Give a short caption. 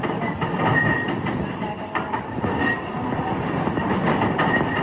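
Running noise inside a moving JR East E233 series 5000 electric commuter train: a steady rumble with the wheels clicking over rail joints at uneven intervals, and brief high-pitched tones now and then.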